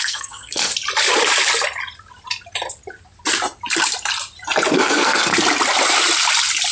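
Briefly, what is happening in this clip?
Muddy creek water sloshing and splashing around a man wading knee-deep and digging into soft mud with his hands, in irregular bursts separated by quieter gaps, with a few sharp clicks and slaps.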